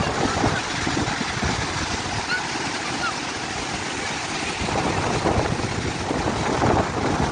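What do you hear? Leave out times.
Rough sea surf breaking and washing over a rocky shore, with wind buffeting the microphone in irregular gusts.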